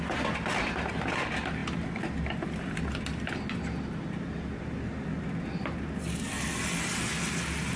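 Pancake batter ladled into hot canola oil in a small frying pan, setting off a steady sizzle about six seconds in. Before it, the heating oil and utensils give scattered sharp pops and clicks.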